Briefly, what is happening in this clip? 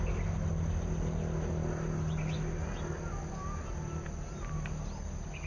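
Outdoor bird calls: scattered short chirps and two fast trills from surrounding birds.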